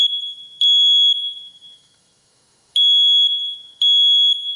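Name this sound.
smoke alarm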